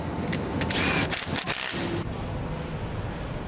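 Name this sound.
factory machinery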